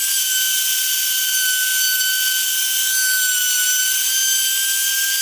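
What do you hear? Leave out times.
CNC router spindle driving a carbide insert 90° V-groove bit as it engraves plywood: a steady high-pitched spindle whine over the hiss of the bit cutting wood.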